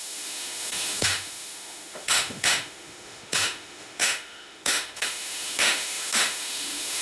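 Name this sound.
hammer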